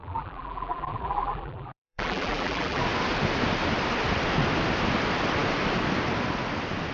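A steady, even rushing noise, like hiss or static, that starts abruptly after a short silent break about one and a half seconds in. Before the break there is a fainter sound with a wavering tone.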